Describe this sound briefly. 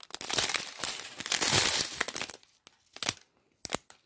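Clear plastic zip bags of diamond painting drills crinkling as they are handled.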